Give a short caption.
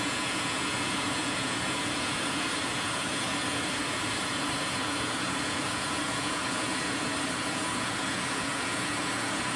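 Oxy-acetylene powder spray-welding torch burning with a steady, loud rushing hiss as it sprays metal powder onto a shaft.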